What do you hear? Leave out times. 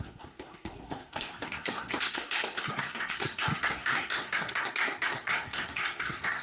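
Audience applauding.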